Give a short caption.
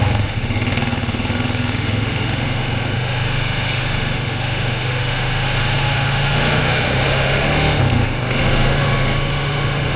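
ATV engine running steadily under way, heard from a camera mounted on the quad itself.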